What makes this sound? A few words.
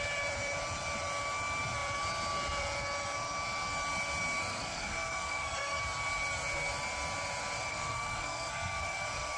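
power tool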